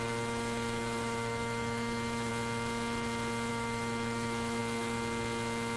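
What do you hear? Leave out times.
Steady electrical buzz of unchanging pitch over a constant hiss, the interference hum typical of audio carried on an FPV video link.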